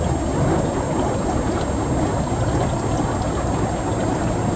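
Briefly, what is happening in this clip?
Burning fire poi heads swung through the air, giving a steady rushing whoosh of flame.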